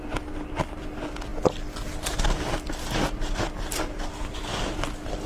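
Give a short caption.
Close-up crunching and chewing of matcha-powdered ice, a dense run of crackly bites and crunches, over a steady low hum.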